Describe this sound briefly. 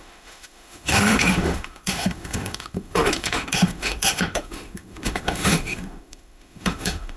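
Irregular clinks, knocks and clatter of metal and plastic parts and hand tools as a water pump's electric motor is taken apart by hand, its plastic fan and cover pried off and set down.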